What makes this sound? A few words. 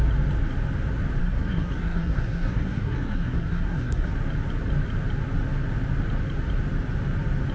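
hum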